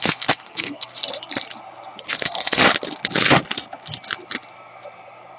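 Trading cards and pack wrapper being handled and flipped: a run of short crinkles, snaps and crackles, densest about two to three seconds in.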